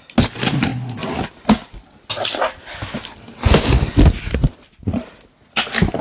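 Box of firecrackers being opened and unpacked by hand: a run of irregular rustling and handling noises from the packaging, coming in sudden bursts.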